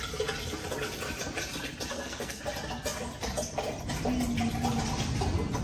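Water pouring from a plastic bottle into a tall tumbler, a steady splashing stream as the cup fills.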